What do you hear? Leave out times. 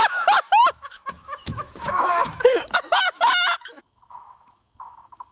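A body hits the frozen surface of an above-ground pool with a loud scraping slide across the ice.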